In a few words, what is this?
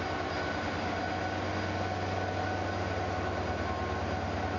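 diesel locomotive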